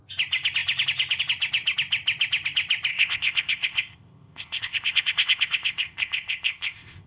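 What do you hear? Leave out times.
Kapas tembak songbird singing.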